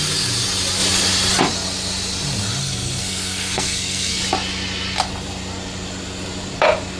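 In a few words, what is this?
air hiss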